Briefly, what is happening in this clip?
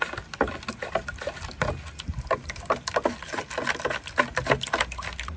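A wooden spoon briskly stirring a thin liquid mixture in a glass bowl, knocking against the glass in quick, irregular taps.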